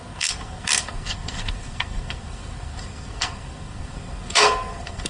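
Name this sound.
ratchet wrench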